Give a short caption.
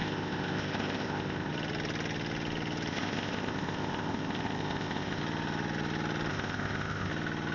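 Single-cylinder diesel engines of two-wheel walking tractors running steadily under load while hauling trailers of rice sacks through mud.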